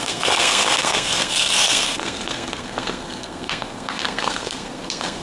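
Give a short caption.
Plastic wrap and a zipper freezer bag crinkling as plastic-wrapped portions of raw meat are handled in the bag.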